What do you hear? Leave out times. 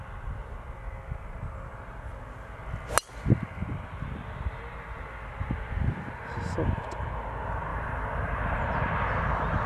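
A driver striking a golf ball off the tee.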